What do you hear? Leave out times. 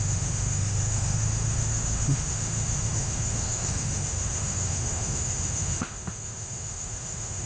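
Insects chirring without a break in a high, rapidly pulsing drone.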